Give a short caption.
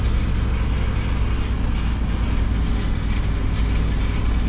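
Diesel engine of a Volvo dump truck running steadily under load, heard from inside the cab as the truck creeps along with its bed raised, spreading gravel, with a continuous rattle from the cab and chassis.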